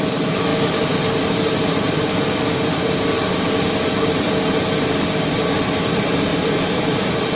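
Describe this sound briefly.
Large band sawmill running and sawing lengthwise through a mahogany log.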